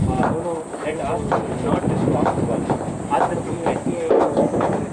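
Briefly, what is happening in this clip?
Indistinct voices of cricket players calling across the field.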